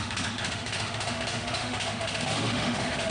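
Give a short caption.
2002 Harley-Davidson Dyna Super Glide's Twin Cam 88 V-twin idling steadily through aftermarket exhaust pipes.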